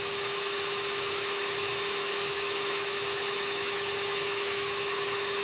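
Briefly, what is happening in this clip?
Drill press driving a large hole saw down through a clamped plywood board and a walnut and red oak blank, with a shop vacuum running and its hose at the cut; a steady machine whine throughout.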